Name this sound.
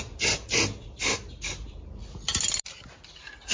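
spray paint can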